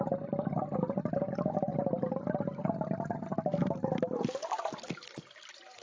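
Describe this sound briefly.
Muffled water churning in an aquaponic fish tank, heard through a phone held underwater, with a wavering hum above it.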